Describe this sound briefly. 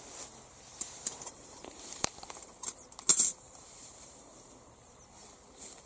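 Tall grass rustling as a person moves through it and bends to work low down.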